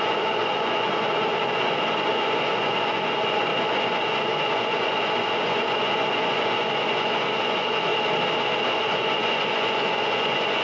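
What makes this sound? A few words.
lathe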